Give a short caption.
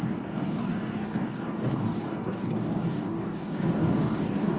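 Cabin sound of a 2011 Kia Optima SX's 2.0-litre turbocharged four-cylinder driving.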